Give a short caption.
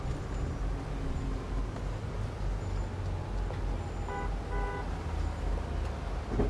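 Steady low engine and road rumble inside a moving city bus.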